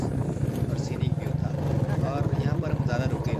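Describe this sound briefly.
Royal Enfield Classic 350 single-cylinder engine running under way at a steady riding pace, heard close up from the handlebars.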